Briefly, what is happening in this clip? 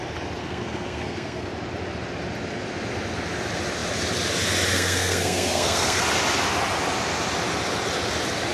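Cars passing on a wet road.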